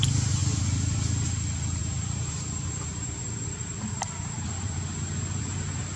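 A motor engine running steadily nearby, a low drone that eases off a little about one and a half seconds in, with a thin steady high whine above it.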